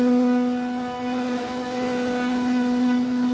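CNC router spindle milling a wooden door panel: a steady whine that swells slightly as the bit cuts.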